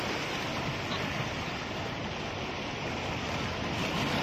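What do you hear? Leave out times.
Ocean surf.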